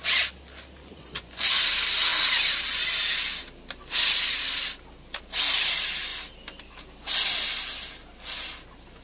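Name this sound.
power drill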